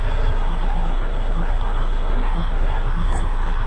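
DAF CF85's Paccar 460 bhp turbo diesel engine idling steadily, heard from inside the cab.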